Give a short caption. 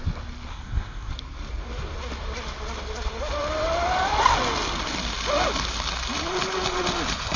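Pro Boat Blackjack 24 RC catamaran's stock 2200 kV brushless motor whining at speed on a full-throttle pass.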